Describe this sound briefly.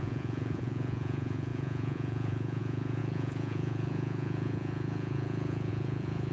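Motorcycle engine running steadily under way.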